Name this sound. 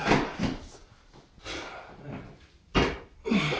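breathing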